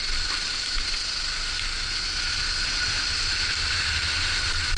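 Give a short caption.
Onboard sound of a Sodi racing kart's engine running hard on track, a steady loud drone mixed with wind and chassis vibration, with a few short knocks later on.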